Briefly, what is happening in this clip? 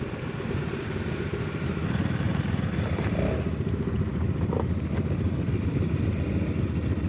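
Motorcycle engine running while riding, with wind rushing over the microphone.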